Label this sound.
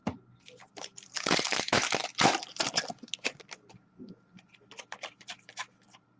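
card pack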